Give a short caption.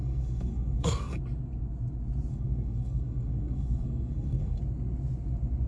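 Car interior road noise while driving: a steady low engine and tyre rumble.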